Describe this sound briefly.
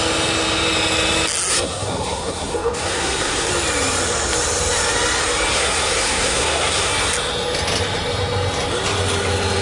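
Huina 1593 remote-control excavator working: its small electric motors whine in short pitched tones that rise and fall as the boom, arm and bucket move, over the metal bucket scraping and rasping through sand and gravel.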